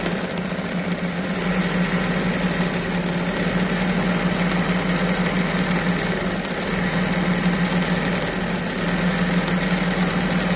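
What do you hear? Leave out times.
Industrial zigzag embroidery sewing machine running fast, the needle stitching satin-fill embroidery through hooped cotton, over a steady motor hum.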